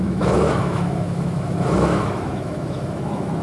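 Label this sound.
engine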